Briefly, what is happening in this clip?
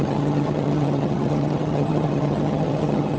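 Cabin noise inside a Boeing 777-300ER in flight: the steady drone of its GE90 engines and the airflow over the fuselage, with faint steady whines on top.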